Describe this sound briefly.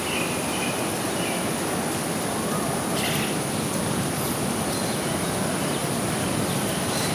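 Steady outdoor ambience.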